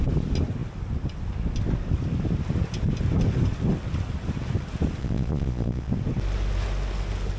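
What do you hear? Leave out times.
Wind buffeting the microphone and sea water rushing past a sailing yacht.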